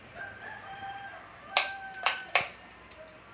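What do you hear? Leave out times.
Sharp metallic clicks and clinks from metal latch hardware being handled, coming singly and in quick groups of two or three. Faint bird calls and short chirps sound in the background.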